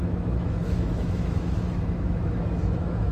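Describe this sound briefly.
Interior running noise of a CT251 metro train (Kawasaki & CRRC Sifang) as it draws into a station.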